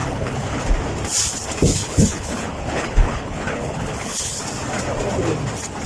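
Thin plastic carrier bag rustling and crinkling in a few bursts as it is picked up and swung, with two short falling animal calls about two seconds in.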